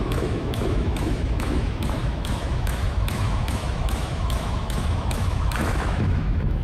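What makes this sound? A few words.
jump rope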